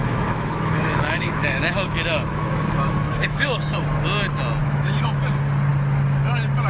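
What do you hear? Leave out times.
Dodge Challenger R/T's 5.7-litre HEMI V8 heard from inside the cabin while driving, a steady engine drone that slowly climbs in pitch.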